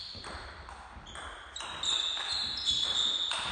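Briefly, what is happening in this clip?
Table tennis rallies: the plastic ball clicks sharply off the bats and the table in quick runs, and shoes give short high squeaks on the wooden hall floor.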